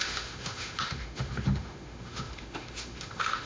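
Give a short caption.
Hard plastic parts of a Traxxas Rustler's rear end and chassis clicking, knocking and rubbing as they are worked together by hand, a stiff fit that takes some forcing.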